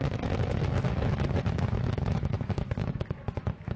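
A large multi-break aerial firework shell: dozens of small sub-shells burst in a rapid, dense run of loud pops and crackles, starting just after the main break. The run lasts about three and a half seconds, then thins out and fades.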